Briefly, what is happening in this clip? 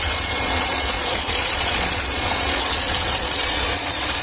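Electric hand mixer running steadily, its twin beaters whipping coffee, sugar and milk into Dalgona foam in a stainless steel bowl.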